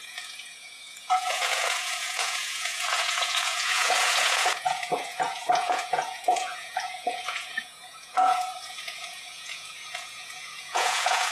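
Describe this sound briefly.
Garlic, onion and chopped vegetables frying in hot oil in a nonstick pan, stirred with a wooden spatula that scrapes and taps the pan.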